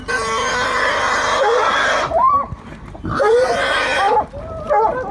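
Wild boar squealing as hounds hold it down: one long squeal lasting about two seconds, a second shorter one about three seconds in, then hounds yelping near the end.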